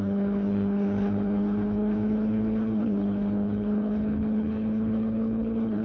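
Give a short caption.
Single-cylinder racing motorcycle engine at high revs, the pitch climbing and dropping back sharply with each upshift.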